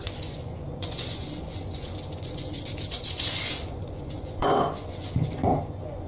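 Aluminium foil crinkling and rustling as hands rub salt into a whole mackerel lying on it, then two sharp knocks about a second apart.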